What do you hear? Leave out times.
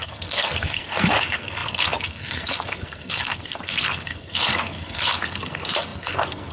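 Hands digging and scooping in shallow muddy water, a run of irregular splashes and sloshes.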